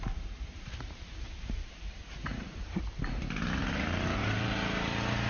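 A few light cracks and rustles, then, a little past halfway, a two-stroke chainsaw comes in and keeps running at a steady, even engine note.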